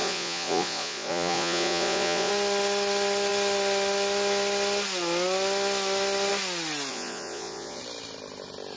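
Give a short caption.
Gas chainsaw running at high revs as the tip of the bar cuts and blends the wood of a carved skull face.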